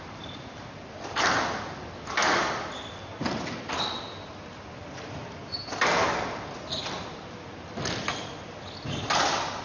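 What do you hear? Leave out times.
Squash ball being struck by rackets and hitting the walls of a glass court during a rally.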